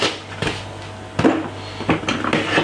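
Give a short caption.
Metal spoon clinking and knocking against a stainless steel mixing bowl.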